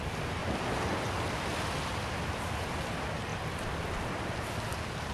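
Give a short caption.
Sea surf and wind.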